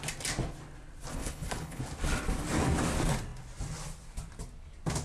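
Cardboard box being handled: flaps rustling and scraping, with a few light knocks.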